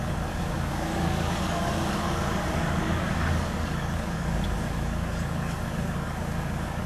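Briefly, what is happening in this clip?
Road vehicle engines idling.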